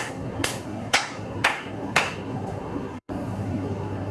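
One person clapping hands, five sharp claps at about two a second. After a sudden cut, a steady low hum.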